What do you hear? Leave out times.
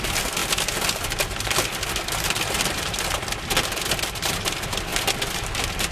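Hail and heavy rain hitting a car's roof and windshield, heard from inside the cabin: a dense, unbroken clatter of sharp impacts over the steady rush of rain.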